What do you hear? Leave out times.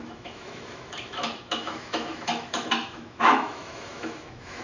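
Small metal clinks, scrapes and rubs of a metal block being shifted, pivoted and reclamped in a drill-press vise.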